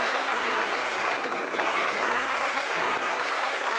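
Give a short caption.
Waterfall cascading in white water down a rocky slope: a steady, loud rush of falling water.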